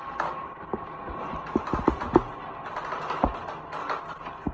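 Glass marbles rolling along the wavy groove of a wooden HABA slope board, clicking against the track and one another in irregular clatters, with a few heavier knocks about two seconds in and again near the end.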